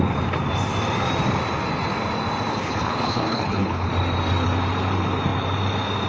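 Tatra six-wheel-drive trial truck's diesel engine running hard as the truck pulls away across mud, a steady low engine note with a thin high whine over it; it is loudest right at the start, as it puffs black smoke under load.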